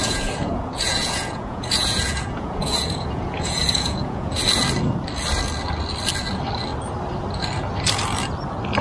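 Metal pulley rolling along a steel safety cable in short squeaky rasps, about one a second, then a few sharp metallic clicks near the end.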